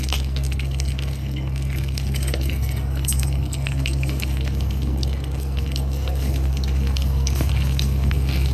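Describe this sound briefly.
A litter of puppies lapping and slurping wet mash from a shared stainless-steel bowl: many small wet clicks and smacks, over a steady low hum.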